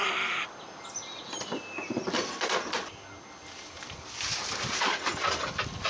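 Close rustling and brushing right against the microphone, with a run of sharp knocks and taps, as someone moves past just beside the camera: a sudden burst at the start, a cluster of knocks about two to three seconds in, and more rustling with taps from about four and a half seconds.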